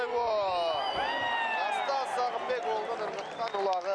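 Excited male sports commentator's voice, with one long drawn-out call in the middle.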